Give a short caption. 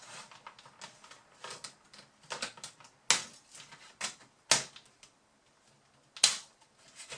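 Irregular plastic clicks, snaps and taps as a Toshiba Satellite Pro A300 laptop's plastic case is pried apart and handled with a plastic pry tool.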